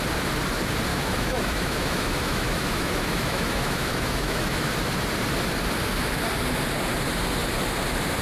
十分瀑布, Pingxi District, New Taipei City - Waterfall
New Taipei City, Taiwan, November 2012